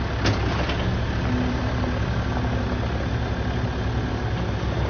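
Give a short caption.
2006 Case 430 skid steer loader's diesel engine running steadily as the machine drives on gravel and raises its loader bucket, with a few short clicks over it.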